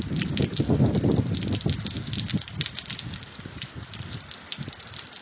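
Rain falling on a wet courtyard and puddles: a steady patter of fine drops. A low, gusty rumble is strongest in the first half and then fades.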